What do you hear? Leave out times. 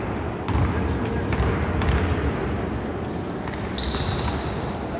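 Basketball bouncing on a hardwood gym floor, a handful of separate bounces ringing in a large hall.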